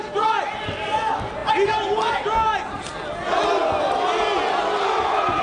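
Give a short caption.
Spectators and corner men shouting and yelling over one another.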